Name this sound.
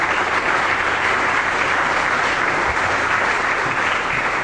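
audience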